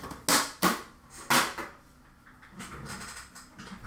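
Hands handling hockey card packs on a glass counter: four sharp clacks in the first two seconds, then quieter handling noise.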